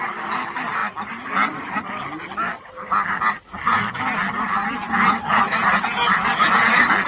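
A flock of domestic ducks quacking in a dense, continuous clamour, louder in the second half as a man reaches in among them to catch one.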